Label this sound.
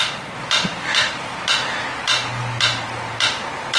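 metronome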